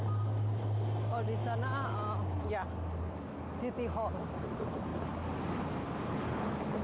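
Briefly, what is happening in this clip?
City street traffic noise, steady and loud, from passing cars.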